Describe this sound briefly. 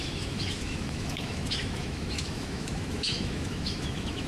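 Outdoor ambience: a low rumble of wind on the microphone.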